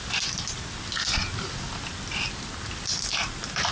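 A spatula working sticky choux pastry dough in a stainless steel pot as an egg is beaten in: a few faint, short strokes spaced out over the seconds.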